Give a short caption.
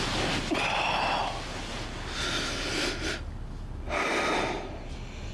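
A man crying quietly: three ragged breaths and sniffs.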